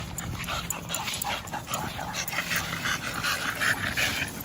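Dog panting in short, repeated breaths.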